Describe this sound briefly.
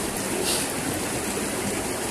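River water running steadily over rocks.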